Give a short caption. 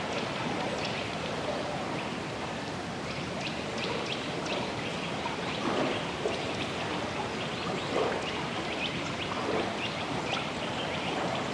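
Drawa river water flowing.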